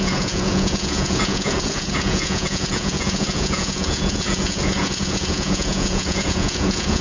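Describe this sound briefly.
Electric arc welding running continuously: a steady sizzling crackle from the arc with a steady low hum underneath.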